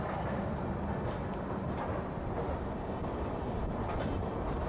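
Passenger coach rolling on the rails as an electric-hauled express pulls out of a station, heard from the open coach doorway: a steady low rumble of the wheels with a few faint clicks.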